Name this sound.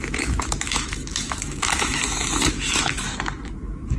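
packaging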